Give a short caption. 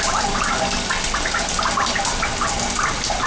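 Sewage water running through pipes: a steady rush with constant small gurgles and splashes.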